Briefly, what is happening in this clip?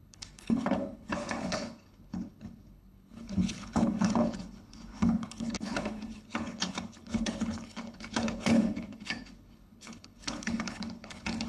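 Plastic case parts and circuit board of a 1979 mini TV being handled and fitted together by hand: scattered clicks, knocks and rattles.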